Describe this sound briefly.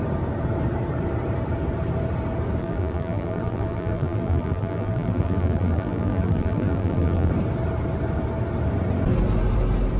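Gleaner F2 combine running at close range: a loud, steady machine hum with a few held tones.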